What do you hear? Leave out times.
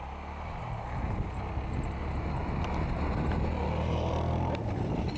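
Four-wheeler (ATV) engine running, growing louder as it comes close.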